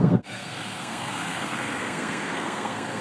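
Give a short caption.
Uneven low rumble of a vehicle driving along a road, with wind buffeting the microphone.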